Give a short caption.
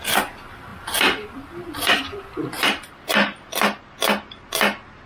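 Kitchen knife slicing shallots on a cutting board.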